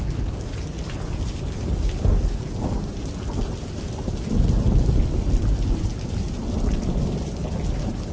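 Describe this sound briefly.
Heavy rain with rolling thunder.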